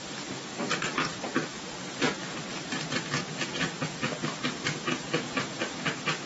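Small screwdriver driving a screw into the Apple TV's metal base plate: faint clicks, a few sharper ones in the first half, then a steady ticking about four times a second as the screw is turned.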